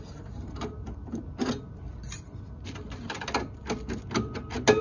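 Irregular clicks and metal clatter of hands working the PCI card retention bracket and cards in an HP DL785 G5 server's sheet-steel chassis. Near the end comes a louder metal clack that rings on briefly.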